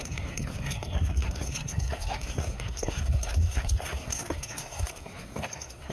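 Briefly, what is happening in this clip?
A short-legged dog on a walk: quick, irregular clicks and taps of its steps over a low rumble.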